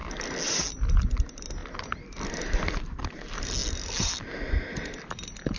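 Spinning reel being cranked: the reel's gears click and whir in uneven spells.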